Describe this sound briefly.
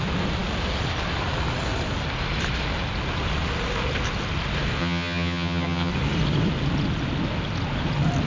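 Steady low rumble of heavy machinery running.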